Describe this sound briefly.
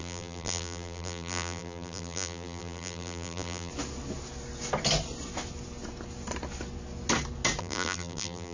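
Scattered metal clicks and knocks of carburetor parts and a tool being handled on a workbench.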